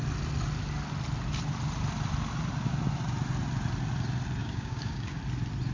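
A motor engine running with a steady low drone, and a few faint clicks over it.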